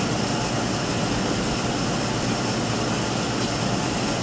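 Steady machinery noise, even and unbroken, with no distinct knocks or strikes.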